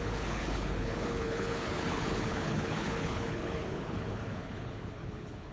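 Street traffic noise dominated by a red double-decker bus running right beside the pavement: a dense rumble with a steady hum over it, easing off in the last couple of seconds.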